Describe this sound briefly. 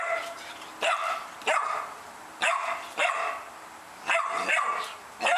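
Yellow Labrador puppy barking at a bone: about a dozen short, high-pitched yaps, singly and in quick pairs.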